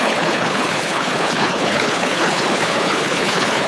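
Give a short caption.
River water rushing steadily over a riffle.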